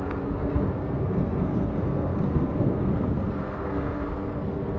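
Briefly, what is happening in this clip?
Aventon Aventure 2.0 e-bike rolling along a paved path: a steady hum that rises slightly in pitch, with wind rumbling on the GoPro microphone in gusts.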